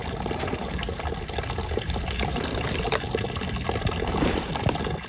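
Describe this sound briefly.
Spring water pouring in a thin steady stream from a spout onto a moss-covered trough.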